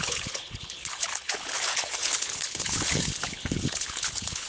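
Bare feet splashing and sloshing through shallow muddy water, with many short sharp splashes and a few heavier low thuds of footfalls.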